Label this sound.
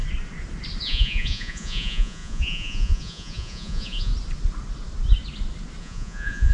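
bird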